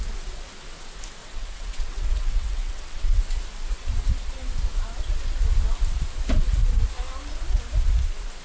H4Z, much rain, wooden house, wind